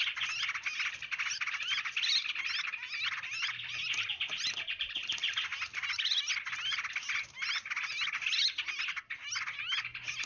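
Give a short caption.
A flock of yellow-vented bulbuls (trucukan) calling over one another without pause, a busy, noisy chorus of many birds. This is a lure call (pikat) used to draw wild bulbuls in for trapping.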